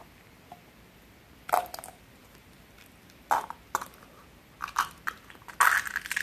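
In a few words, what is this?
slime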